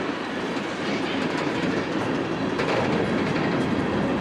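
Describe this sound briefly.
Freight cars (tank cars and covered hoppers) rolling past close by: a steady rumble of steel wheels on rail with scattered wheel clicks.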